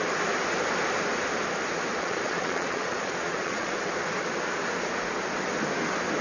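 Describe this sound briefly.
Heavy rain falling steadily, a dense hiss.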